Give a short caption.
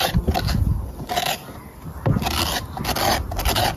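Spoon scraping the inside of a halved pumpkin.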